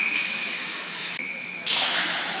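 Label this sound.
whistle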